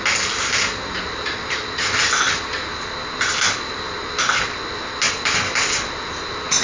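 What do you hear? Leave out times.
Stick-welding arc crackling in short, irregular bursts, about eight of them, as the electrode is struck again and again to tack the joints of a steel tube frame. A faint steady high tone runs underneath.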